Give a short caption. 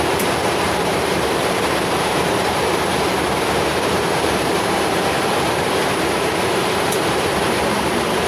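Steady rush of airflow and engine noise on a Boeing 777-300ER flight deck in flight, with three faint ticks over it.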